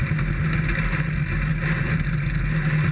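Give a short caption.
Dirt-track race car engine running at a steady, even speed, heard from inside the car's cockpit, with no revving up or down.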